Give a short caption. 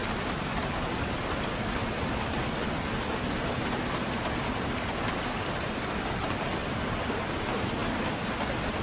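Steady gentle rain falling, an even patter of many drops at a constant level.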